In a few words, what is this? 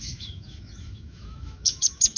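nuthatch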